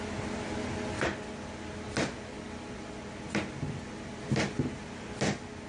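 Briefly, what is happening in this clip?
Kitchen knife chopping through a zucchini and knocking on a plastic cutting board.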